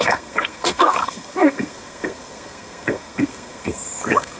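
A man with a cut throat choking and gurgling on his blood: a string of short, irregular wet gasps and gurgles with quiet gaps between.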